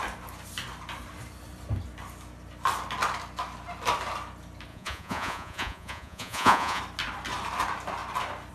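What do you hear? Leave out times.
Dog pawing and nosing a small taped cardboard food puzzle box across the floor: irregular scrapes, taps and knocks of the light cardboard.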